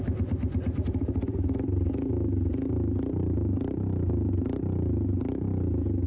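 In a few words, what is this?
motorcycle exhaust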